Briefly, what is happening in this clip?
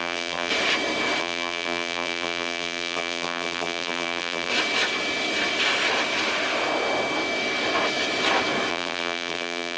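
Dog-grooming power dryer blowing air through its hose: a loud, steady rushing with a constant high whine.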